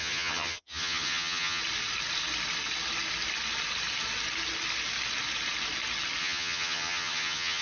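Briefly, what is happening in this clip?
Shrimp sizzling in hot oil in a frying pan while tongs turn them over, with small clicks of the tongs against the pan and shrimp.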